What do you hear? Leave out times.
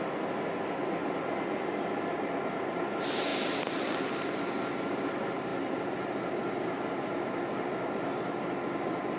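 An EMD GP7 diesel locomotive, with its 16-cylinder 567 two-stroke engine, idling at a standstill with a steady rumble and hum.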